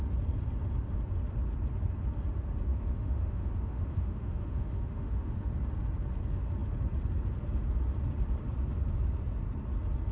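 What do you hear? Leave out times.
Car driving along a paved road, heard from inside the cabin: a steady low rumble of tyre and engine noise.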